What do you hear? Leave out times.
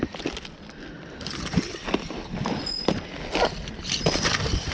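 Dry, fibrous palm fronds scraping and crackling against a climber's head-mounted camera, with irregular knocks as he works his way up the trunk.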